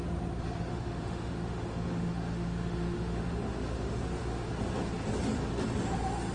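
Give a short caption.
Toronto Rocket subway train heard from inside the car while running through the tunnel.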